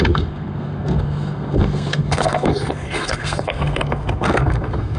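Knocks, clatters and scrapes of fishing gear and the landing net being handled against the boat while a hooked lake trout is brought alongside, with a thump right at the start and a busy run of sharp knocks in the middle, over a steady low hum of the boat's motor.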